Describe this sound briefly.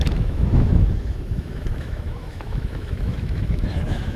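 Mountain bike riding down dry, rocky dirt singletrack: tyres rolling over dirt and stones and the bike rattling over the bumps, with wind noise on the microphone. The noise rises and falls with the roughness of the trail.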